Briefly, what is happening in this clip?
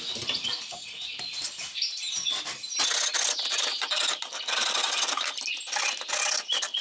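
Rapid, irregular clicking and tapping in bursts, with birds chirping.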